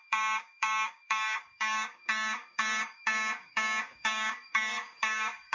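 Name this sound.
fire alarm horn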